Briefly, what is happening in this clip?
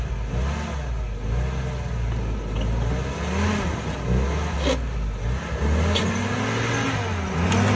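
Willys jeep engine revving up and down several times as the jeep climbs a rock ledge.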